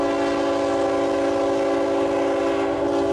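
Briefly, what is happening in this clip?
Multi-chime air horn of a Norfolk Southern GE ET44AC locomotive leading a freight train, sounded as a horn show.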